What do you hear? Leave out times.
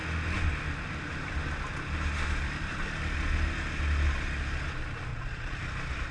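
Honda TRX450R sport quad's single-cylinder four-stroke engine running under way on a dirt trail, its note rising and falling with the throttle.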